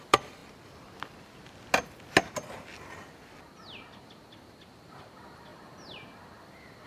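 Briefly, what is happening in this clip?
Big flat steel ladle clinking and scraping against a large metal biryani pot as the steamed (dum) mutton biryani is turned over and scooped.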